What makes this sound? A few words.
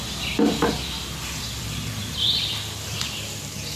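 birds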